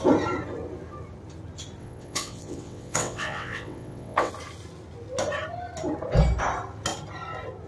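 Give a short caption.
Steel wire-mesh skimmer scraping and clinking against a metal frying pan in a series of short strokes, as fried batter pieces are scooped out of the oil. The hot oil sizzles faintly underneath.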